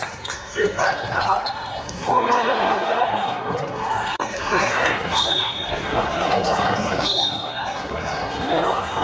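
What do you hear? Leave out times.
Basketball game in a large echoing sports hall: a basketball bouncing on the hardwood court, with players and spectators calling out and a few brief high squeaks.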